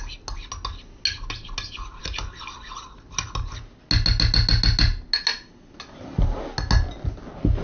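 Metal spoon clinking and tapping against a glass jar while yeast is stirred into hydrogen peroxide with soap. Scattered clinks build to a quick run of about ten a second for about a second in the middle, followed by a few duller knocks.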